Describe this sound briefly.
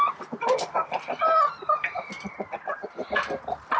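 Chickens clucking, with scattered sharp knocks.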